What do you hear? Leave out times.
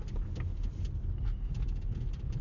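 Cabin sound of a 2019 Skoda Kodiaq with a 2.0 TDI four-cylinder diesel driving slowly over packed snow and ice. There is a steady low rumble of engine and tyres, with many short sharp crackles throughout.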